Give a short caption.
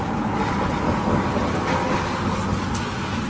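Steady rain falling, with scattered close drops ticking. A car passes on the wet road.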